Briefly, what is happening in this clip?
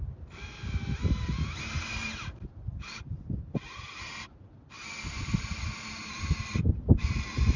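Cordless drill boring a long bit into a wooden timber beam.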